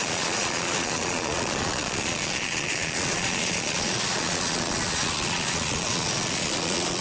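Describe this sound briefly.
Jet aircraft engines running on the flight line: a steady roar with a faint high whine.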